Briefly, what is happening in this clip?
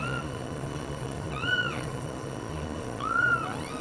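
Newborn British shorthair kittens mewing: a string of short, high-pitched cries that rise and fall in pitch, coming irregularly.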